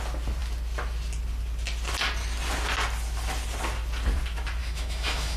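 Sheets of paper rustling and being handled on a table, a few short scattered rustles and light knocks, over a steady low hum.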